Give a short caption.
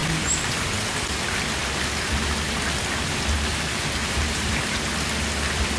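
Steady rain falling on a paved driveway and lawn, an even hiss of drops.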